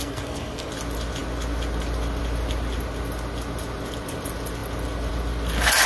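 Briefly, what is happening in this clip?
A cocktail being poured from a metal shaker over ice into a glass, heard as a faint steady trickle.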